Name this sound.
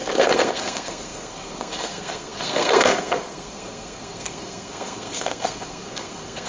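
coin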